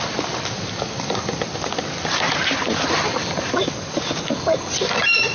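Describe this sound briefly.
Footsteps crunching through dry leaf litter and brush, irregular and close, with a steady high-pitched insect drone behind.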